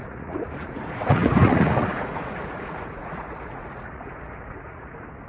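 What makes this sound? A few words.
sea waves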